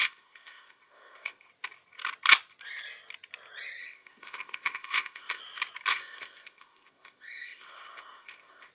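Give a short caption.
Plastic Rubik's 3x3 cube being turned quickly by hand: runs of clicking and rattling as the layers snap round, broken by short pauses between sets of moves.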